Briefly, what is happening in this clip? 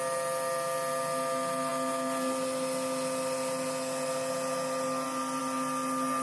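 CNC router spindle running at a steady pitch while a 1/8 inch end mill cuts through a PVC sheet.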